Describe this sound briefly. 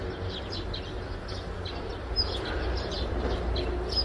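Small birds chirping, short high chirps repeating throughout, over a low steady rumble.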